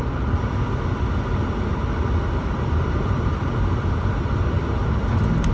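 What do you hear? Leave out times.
Car engines in slow city traffic, heard from inside a car's cabin as a steady low rumble.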